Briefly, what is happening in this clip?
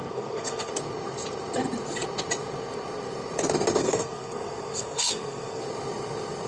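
Kitchen utensils and cookware clinking and clattering against each other over a steady hum.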